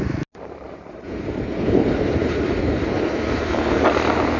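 Wind buffeting the microphone over a low rumble of road and engine noise from riding along a road. The sound drops out briefly about half a second in, then the rumble runs on steadily.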